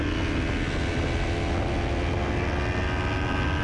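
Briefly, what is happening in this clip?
Onboard sound of a 2020 Kawasaki Ninja 400's parallel-twin engine running hard at racing speed, under heavy wind buffeting on the microphone. The engine note holds steady through long corners.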